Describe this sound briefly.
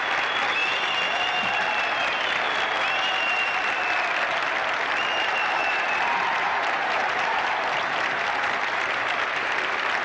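A large crowd applauding steadily without a break, with voices calling out over the clapping.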